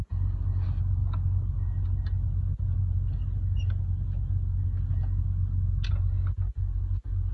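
A steady low hum, with scattered light clicks and taps from the plastic air intake duct being handled and its hose clamp worked.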